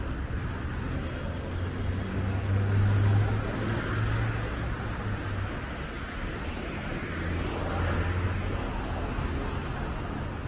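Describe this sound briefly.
City road traffic.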